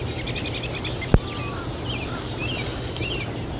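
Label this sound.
bird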